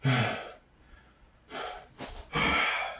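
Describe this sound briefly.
A man breathing hard after a set of floor core exercises.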